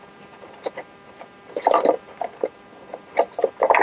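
Paper pieces being handled on a tabletop: faint rustling and light taps in short bursts, most about two seconds in and near the end.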